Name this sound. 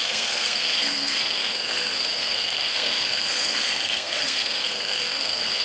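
night chorus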